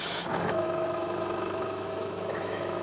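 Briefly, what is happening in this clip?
Workshop machine noise.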